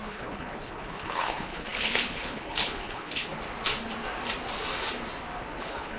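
Lettuce leaf rustling as it is folded, then close-miked crunchy chewing of a lettuce-wrapped piece of grilled pork jowl: a quick run of crisp crackles and wet mouth sounds, busiest in the middle.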